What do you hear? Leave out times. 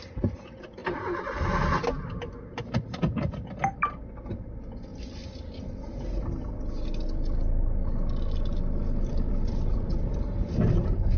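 Car running, heard from inside the cabin.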